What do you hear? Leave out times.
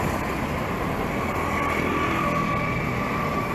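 Road traffic heard from a moving bicycle on a city street.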